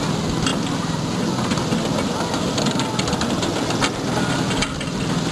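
Ride-on miniature train running along its track: a steady rumble of the train under way, with irregular sharp clicks from the wheels on the rails.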